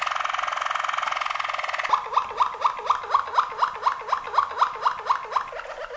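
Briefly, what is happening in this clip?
Malinois waterslager canary singing.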